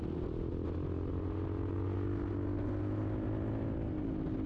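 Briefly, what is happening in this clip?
Motorcycle engine accelerating hard through the gears.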